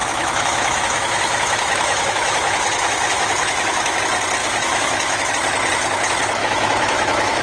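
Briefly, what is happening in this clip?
1972 John Deere 4020 tractor's six-cylinder diesel engine running at a steady idle, heard close to the engine.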